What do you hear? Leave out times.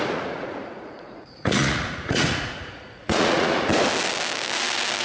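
Consumer aerial fireworks bursting overhead.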